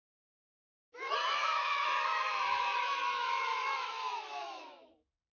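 A group of children cheering and shouting together for about four seconds, starting just over half a second in. Their voices slide slightly down in pitch, and the cheer ends with a brief fade.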